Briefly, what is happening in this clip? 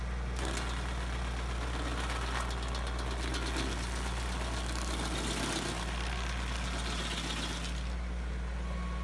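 Compact tractor engine running with a PTO stump grinder attached.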